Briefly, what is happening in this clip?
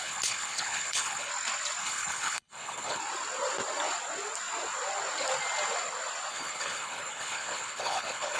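Outdoor ambience of insects: a steady high drone over a low hiss.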